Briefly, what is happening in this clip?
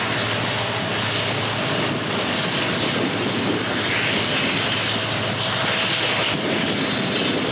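A loaded coal train of open hopper cars rolls past.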